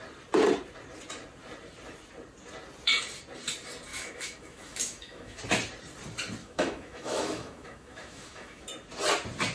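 Glass liquor bottles and bar tools being handled on a bar counter: a series of separate knocks and clinks as bottles are picked up and set down, the loudest about half a second in.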